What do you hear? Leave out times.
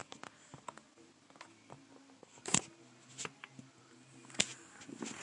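Scattered light clicks and knocks.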